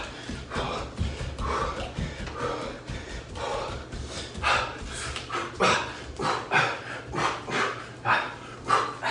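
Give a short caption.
A man breathing hard while shadowboxing.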